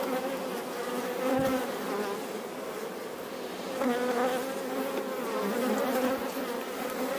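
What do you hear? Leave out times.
Honeybees buzzing around an open hive, a steady hum that wavers in pitch. Sharp knocks and clicks of wooden hive frames being prised out and handled come through it several times.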